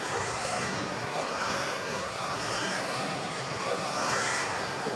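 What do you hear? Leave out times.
Several electric 1:10 RC off-road buggies racing, their motors whining up and down in pitch again and again as they accelerate and lift off around the track, over a steady hiss of tyres and hall noise.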